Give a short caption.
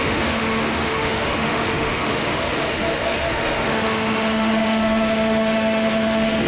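Hydraulic waste-paper baling line running: a steady machine drone with a constant motor hum and no distinct strokes or impacts.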